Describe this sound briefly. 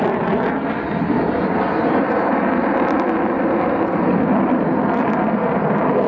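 Lockheed Martin F-22 Raptor's twin Pratt & Whitney F119 jet engines heard steadily as the fighter flies overhead.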